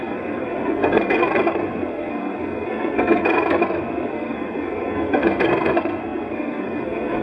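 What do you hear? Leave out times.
Digitrains sound file for a Class 37's English Electric diesel engine, idling through its cold-start sequence, played through the model's large speaker.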